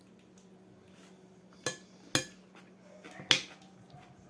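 Metal spoon clinking against a dinner plate three times while scooping food, the third clink the loudest, over a faint steady hum.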